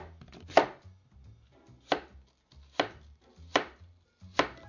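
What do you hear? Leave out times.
Chef's knife cutting an apple on an end-grain wooden cutting board: about seven sharp, irregularly spaced knife strikes through the fruit onto the wood.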